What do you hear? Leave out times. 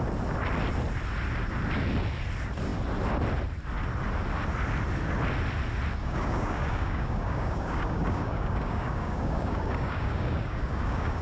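Strong wind buffeting the microphone in a constant low rumble.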